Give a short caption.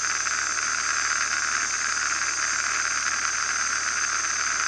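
Steady cockpit noise of a Van's RV-9A light aircraft in flight.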